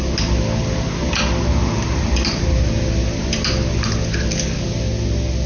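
Scattered single clicks from a computer mouse and keyboard being worked, roughly one a second with a few closer together about four seconds in, over a low steady hum.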